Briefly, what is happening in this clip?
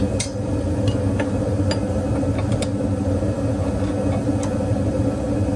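A steady mechanical hum made of several even tones, with a few short metallic clicks of a spanner working on bolts.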